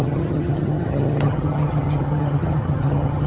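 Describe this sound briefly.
Steady, loud low rumble of a vehicle's engine, heard from inside the vehicle.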